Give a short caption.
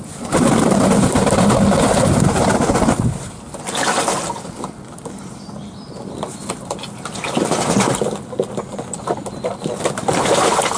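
Fantail doves cooing.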